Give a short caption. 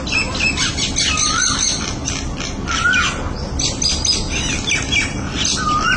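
Common mynas calling.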